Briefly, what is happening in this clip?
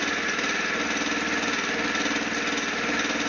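Milling machine running, its spinning cutter milling a steel bar blank to square it up.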